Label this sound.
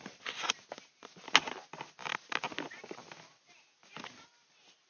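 handling noise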